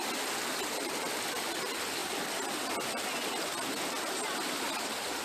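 Shallow river rushing steadily over rocks.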